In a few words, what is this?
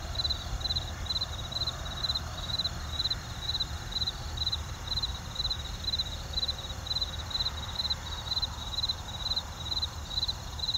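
cricket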